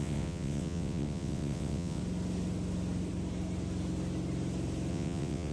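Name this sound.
boat engine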